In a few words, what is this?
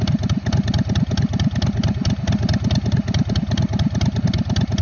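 motorcycle engine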